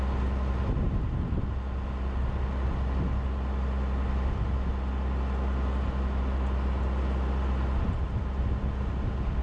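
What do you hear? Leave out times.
Heavy diesel engines running.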